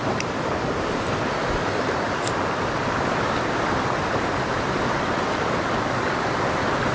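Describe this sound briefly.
Mountain stream rushing over boulders in small cascades.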